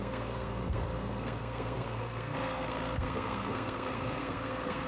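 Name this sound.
bulldozer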